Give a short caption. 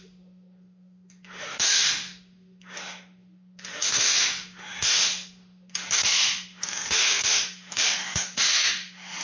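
An electric linear actuator's motor hums steadily as it forces a wooden board down under load.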